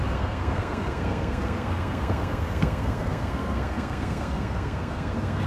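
City street ambience: a steady low rumble of road traffic, with a single short click about three seconds in.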